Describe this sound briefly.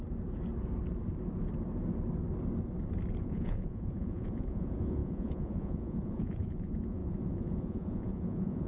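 Steady low rumble of road and engine noise from a vehicle driving slowly in heavy traffic.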